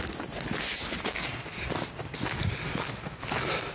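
Footsteps of a person walking at a steady pace along a forest path, about two steps a second.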